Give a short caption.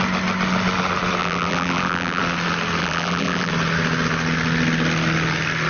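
Excavator-mounted forestry mulcher running.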